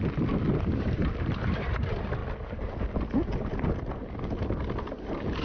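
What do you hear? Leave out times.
Mountain bike riding down a rough dirt forest trail: wind buffeting the microphone over the tyres rolling on the dirt, with a constant clatter of knocks and rattles from the bike as it runs over roots and bumps.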